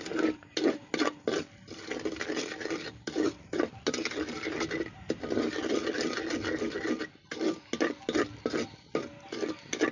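A long-handled spoon is stirring and scraping melted sugar syrup around a large metal pan. It makes repeated quick scraping strokes, with a longer continuous scrape near the middle.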